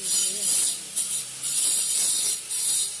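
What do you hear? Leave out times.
Handheld electric grinder abrading a brick pillar in a dozen or so short, harsh bursts as it is pressed on and eased off, its motor whine wavering and dipping under the load.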